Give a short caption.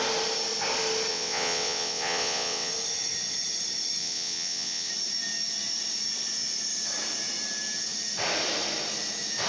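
Loud, steady industrial machine noise.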